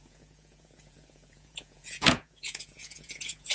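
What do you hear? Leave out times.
Handling noises on a craft table.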